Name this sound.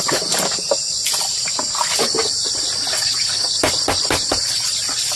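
rooster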